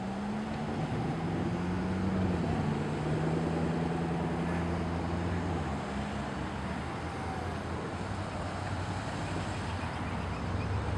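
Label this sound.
car engines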